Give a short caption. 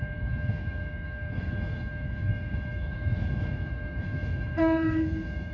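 An approaching train rumbling low and growing a little louder, under a steady high-pitched whine.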